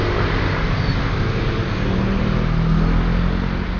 新農街二段209巷, Yangmei Dist. - Railroad Crossing
Railroad Crossing, train runs through, Traffic sound
Taoyuan City, Taiwan